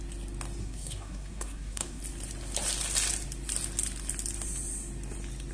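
Plastic piping bag full of whipped cream crinkling softly as it is squeezed, with scattered small clicks and a louder rustle about two and a half seconds in, over a steady low hum.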